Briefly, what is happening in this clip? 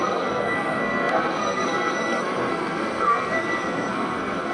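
Diesel switcher locomotive's engine running steadily as it rolls slowly along the track, a dense drone with a thin steady whine over it, gradually getting quieter.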